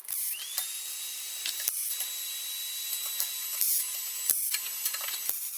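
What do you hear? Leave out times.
Aluminium plates and a steel jig being handled on a steel welding table: repeated short metallic clicks and knocks.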